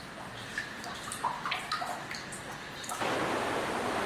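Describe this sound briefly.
Water dripping into the standing water of a flooded mine tunnel, a scatter of small plinks and drips.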